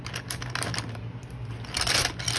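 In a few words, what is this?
colored pencil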